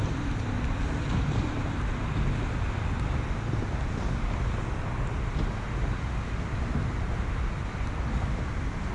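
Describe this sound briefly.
Steady wind noise on the microphone: a low, even rush with no distinct events.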